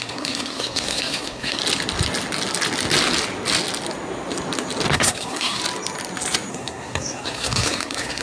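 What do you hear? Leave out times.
A delivery parcel being unpacked by hand: packaging crinkling and rustling, with several sharp, louder tearing sounds spaced irregularly.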